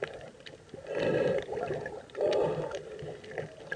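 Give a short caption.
Underwater recording of snorkelers swimming: muffled water sloshing and bubbling from kicking and splashing.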